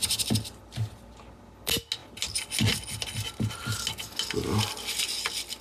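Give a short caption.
Wire brush scrubbing the metal of an AR-15 lower receiver in bursts to clear out carbon, broken by a few sharp metallic clicks and knocks as the parts are handled.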